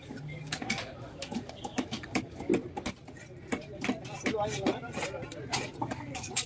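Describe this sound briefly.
A knife chopping fish into pieces on a wooden chopping block: many sharp, irregular strikes, with voices talking in the background.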